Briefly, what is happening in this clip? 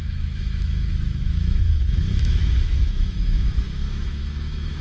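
Can-Am Outlander ATV engine running hard under a heavy low rumble as the quad spins doughnuts on ice, its high whine climbing and dropping with the revs several times.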